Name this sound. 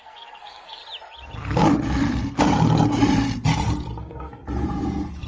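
lion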